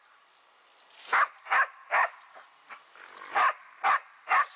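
German Wachtelhund barking at a raccoon dog: after about a second and a half without barks, two runs of three barks at about two a second, with a fainter bark between the runs.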